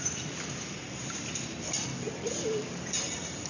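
Footsteps on a paving-stone path at a steady walking pace, with a short bird call a little past the middle.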